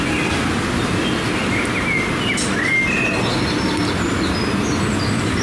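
Small birds chirping in short, high notes, several around two to three seconds in, over a steady low background rumble.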